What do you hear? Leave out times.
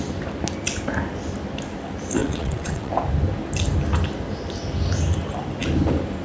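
Close-up eating sounds of a person chewing a mouthful of rice with fish curry and brinjal fry, with many short, irregular clicks.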